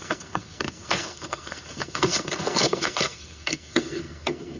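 Flathead screwdriver prying a plastic seat-track bolt cover off a 2000 Toyota Tundra floor: an irregular run of sharp clicks and scrapes as the plastic is levered loose, the loudest about two to three seconds in.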